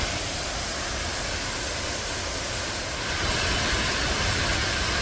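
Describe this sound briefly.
Victoria Falls on the Zambezi: the steady rushing of a huge waterfall, a deep rumble under a hiss.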